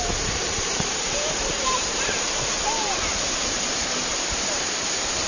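A tall, narrow waterfall rushing: a steady, even noise of falling water.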